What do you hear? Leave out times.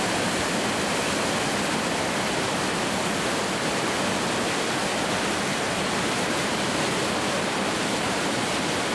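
Whitewater river rapids rushing, a loud, steady, even noise with no change throughout.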